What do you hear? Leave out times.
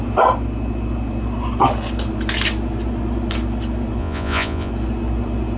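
French bulldog making a few short, sharp sounds.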